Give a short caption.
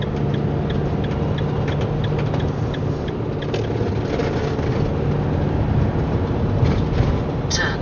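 Motorhome cabin on the move: steady engine drone and road rumble from tyres on a wet road.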